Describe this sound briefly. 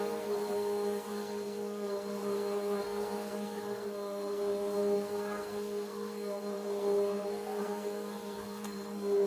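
Eureka Maxima bagless upright vacuum running steadily over a rug; its brush roll is broken.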